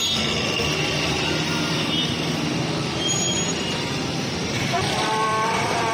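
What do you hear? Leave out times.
Busy street ambience: steady traffic noise and unintelligible background voices.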